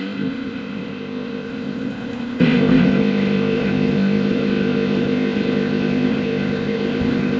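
Steady machine hum with a low tone and its octave over a hiss, growing louder about two and a half seconds in.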